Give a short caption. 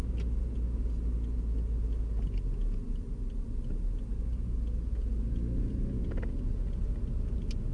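Toyota 86's flat-four engine and road rumble heard inside the cabin while driving. The engine note rises several times as the car accelerates, with a few sharp clicks.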